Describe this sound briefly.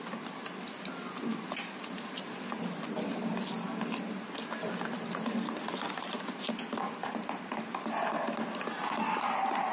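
Spoon beating a thick gram-flour and rice-flour batter in a plastic bowl.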